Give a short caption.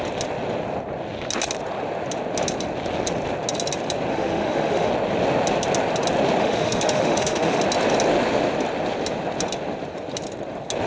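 Downhill mountain bike running fast over a dry dirt trail: a steady rush of wind on the microphone and tyre noise, with the bike rattling and clattering over the bumps and a few sharp knocks.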